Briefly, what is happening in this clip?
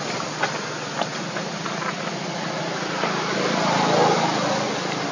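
Steady low mechanical hum over a noisy background.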